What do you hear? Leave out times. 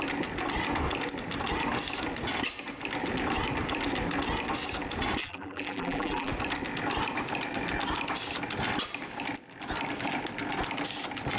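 5 HP Springfield hit-and-miss gas engine running: a steady clatter of its valve gear, sideshafts and governor.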